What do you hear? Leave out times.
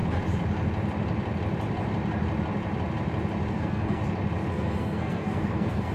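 Inside a 2011 NABI 40-SFW transit bus under way, its Cummins ISL9 diesel engine running steadily with a deep rumble.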